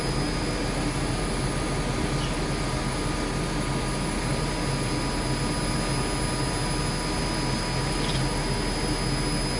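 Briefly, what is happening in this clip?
Freight train of loaded car-carrier wagons rolling past, a steady rumble with a few constant hums.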